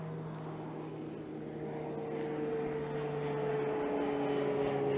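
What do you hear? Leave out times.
Airplane passing overhead: a steady engine drone that grows louder throughout.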